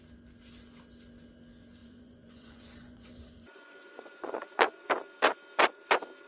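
Crisp fresh lettuce leaves crackling and crunching as hands press and fold them onto toast: about six sharp crackles in quick succession, then a louder, lower rustle near the end. Before that, only a faint steady hum.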